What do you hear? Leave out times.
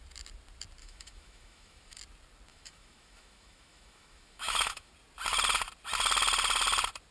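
Airsoft electric gun firing three full-auto bursts in quick succession, each a fast, even mechanical rattle.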